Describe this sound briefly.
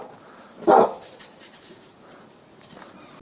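Seven-month-old blue Staffordshire bull terrier guard-barking at a gate: about four bouts of quick, loud barks with short pauses between, at a person it has not yet recognised.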